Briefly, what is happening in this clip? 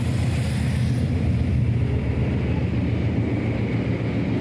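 Class 56 diesel-electric locomotive's Ruston-Paxman V16 engine labouring hard under the load of a train of bogie oil tank wagons as it draws near and passes.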